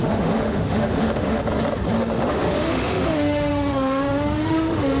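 Top fuel dirt drag motorcycle's Kawasaki engine revving up and down at the start line, then launching: about three seconds in, the pitch climbs and holds high as the bike accelerates away.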